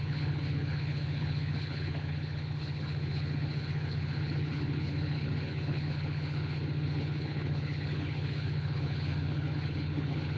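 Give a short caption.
Diesel passenger train's engine droning steadily with a constant low hum as the train runs along.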